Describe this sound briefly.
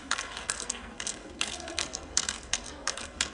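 Oware counters clicking as they are dropped one by one into the pits of a wooden oware board, in quick runs of sowing moves.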